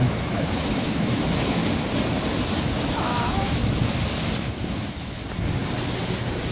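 Soft-touch automatic car wash running: rotating foam brushes and water spray hissing over the low rumble of the wash machinery. The hiss is strongest from about a half to four and a half seconds in.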